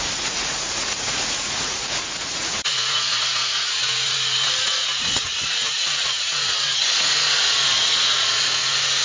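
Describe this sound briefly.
Angle grinder grinding a steel axe head clamped in a bench vise.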